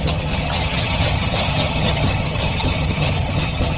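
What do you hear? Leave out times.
Jeep Wrangler's engine running at low speed under load as it crawls up out of a snow hole.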